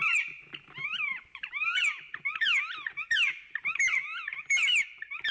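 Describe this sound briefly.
Black woodpeckers calling loudly in rapid, overlapping series of repeated calls.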